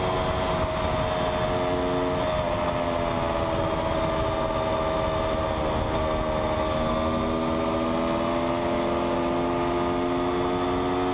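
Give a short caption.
Aprilia V4 sportbike engine running at steady highway speed, over a constant rush of wind noise. The engine note drifts gently up and down a few times as the throttle is eased and opened, with no sharp revs or gear changes.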